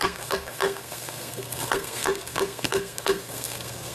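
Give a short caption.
Wooden mallet striking the butt of a carving chisel as it pares wood from a log.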